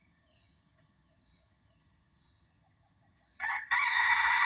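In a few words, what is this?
rooster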